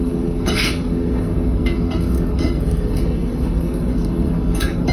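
A few light clinks and taps of a small glass oil bottle and a ceramic plate, with one louder knock about a second in, over a steady low hum, while raw tuna steaks are oiled by hand.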